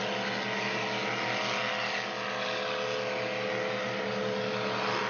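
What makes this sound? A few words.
powerboat engine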